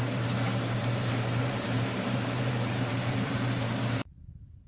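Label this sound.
machine hum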